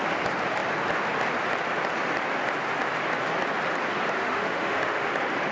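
Church congregation applauding steadily, many hands clapping at once.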